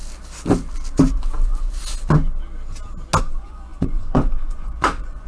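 Stacks of sleeved trading cards being set down and tapped on a tabletop: about seven sharp, irregular knocks.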